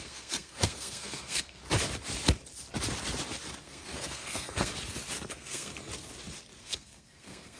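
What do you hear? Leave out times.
Irregular rustling and rubbing of hands in greasy work gloves.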